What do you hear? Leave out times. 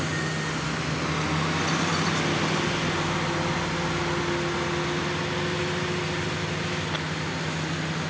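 Hydraulic excavator's diesel engine running steadily under the load of the lifted upper structure.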